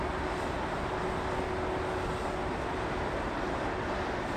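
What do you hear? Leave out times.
Steady jet engine noise of airliners taxiing: a broad, continuous rumble with faint steady tones that come and go.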